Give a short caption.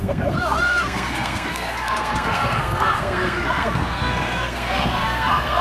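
Wind buffeting the microphone.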